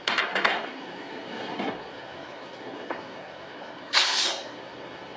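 Clatter and knocks of a masking-taped mold frame being handled and laid on a workbench, with a loud half-second rasp about four seconds in and two shorter ones at the end.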